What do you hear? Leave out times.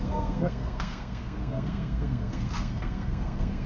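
Busy fast-food counter: muffled background voices over a steady low hum and rumble, with a few sharp clicks.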